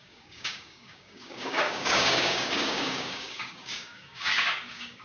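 Rough noise from masonry work with sand and mortar on a brick kitchen counter. A light knock comes first, then a long rough noise of about two seconds, and a shorter one near the end.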